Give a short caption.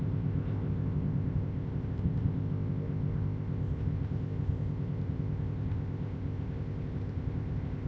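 Steady road noise inside a moving car's cabin: a low, even rumble of tyres on wet pavement and engine hum.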